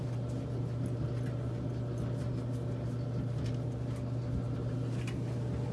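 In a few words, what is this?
cat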